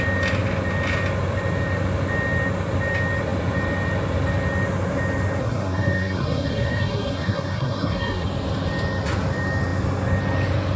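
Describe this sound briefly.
Amphibious excavator with a Komatsu PC200 upper: its diesel engine running steadily while a warning alarm beeps in an even on-off pattern.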